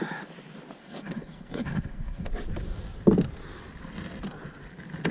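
Minn Kota bow-mount trolling motor being raised and stowed on the boat's deck: a few sharp knocks and clunks of its shaft and mount, the loudest a little past halfway and another near the end.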